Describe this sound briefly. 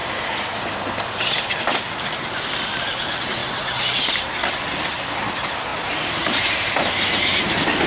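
Radio-controlled monster trucks racing on a dirt course: motors and gears whirring in bursts over tyre noise, with a few sharp knocks as they run over the ramps.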